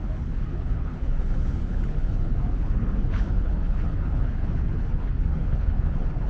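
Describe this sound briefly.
Steady city street traffic noise: a continuous low rumble of passing cars and a streetcar.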